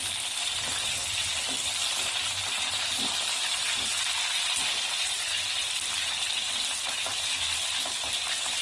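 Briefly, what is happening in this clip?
Whole short mackerel (ikan kembung) deep-frying in a wok of hot oil, a steady sizzle, with a spatula now and then turning the fish.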